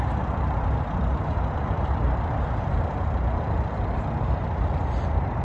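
Vauxhall Vivaro's 1.6 CDTI four-cylinder diesel engine idling steadily, a low rumble.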